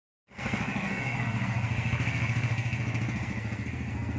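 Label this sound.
crow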